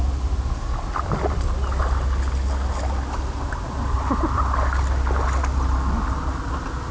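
Wind rumbling on the microphone, with light splashing and small ticks as a hooked white bass is reeled through the shallows and dragged to the bank, the splashing strongest about halfway through.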